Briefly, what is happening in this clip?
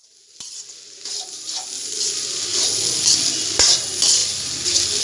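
Egg fried rice sizzling in a metal kadai as a metal spatula stirs and scrapes through it.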